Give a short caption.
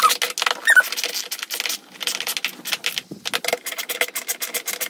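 Hand ratchet clicking in quick runs as the screws of a plastic motorcycle airbox cover are driven in, with clatter and rubbing of the plastic cover being handled.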